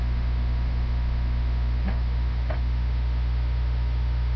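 Steady electrical mains hum picked up by the recording microphone, with two faint clicks about two seconds in and shortly after.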